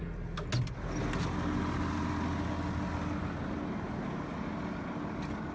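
Case IH Magnum tractor's diesel engine running steadily, with one sharp knock under a second in.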